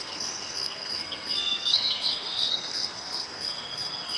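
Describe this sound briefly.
Steady, rapid insect chirring, cricket-like, with scattered short bird chirps over it.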